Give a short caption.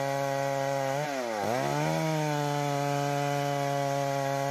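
Stihl MS 382 two-stroke chainsaw running at full throttle while ripping a log lengthwise.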